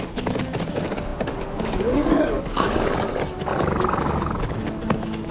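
Namib desert feral horses calling, with one rising-and-falling call about one and a half seconds in and another around three and a half seconds in.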